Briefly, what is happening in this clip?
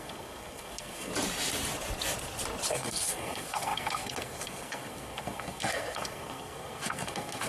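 Hand work on parts at a truck's throttle body: scattered clicks, taps and light rattles of plastic and metal as the rubber airbox gasket and its plastic clips are fitted.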